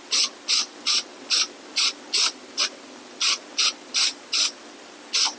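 Rust-Oleum clear matte aerosol can spraying in a string of short hisses, about two or three a second with a couple of brief pauses, laying down a light clear coat.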